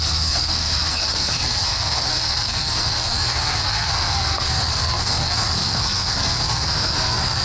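Steady high-pitched chorus of insects, with a low steady rumble beneath.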